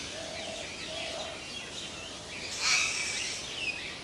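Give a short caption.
Hill myna calling: scattered short chirps and whistles among softer bird chirps.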